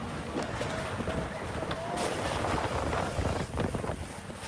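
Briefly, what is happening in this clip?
Storm wind and rain blasting across the microphone in a loud, continuous rush.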